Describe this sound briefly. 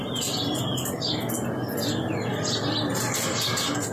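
Small birds chirping repeatedly over a steady low background, with many light clicks throughout.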